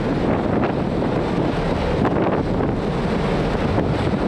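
Steady wind rumble on the microphone on the open deck of a moving ferry, over the rush of sea water along the hull.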